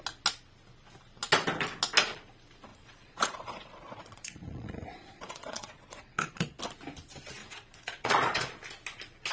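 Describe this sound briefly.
A die-cast toy's blister pack being opened by hand: the plastic blister and cardboard backing crinkle and tear, with many irregular sharp crackles and clicks.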